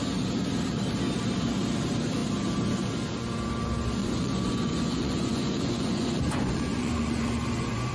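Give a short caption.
Hydraulic scrap metal baler running, a steady machine hum with a higher whine.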